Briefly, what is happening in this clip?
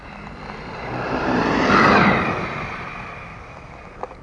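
WLtoys A929 radio-controlled car driving past on snow.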